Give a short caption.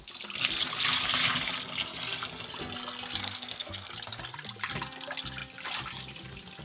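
Whey pouring and splashing out of a stainless steel pot through a metal colander into a plastic bowl in a sink.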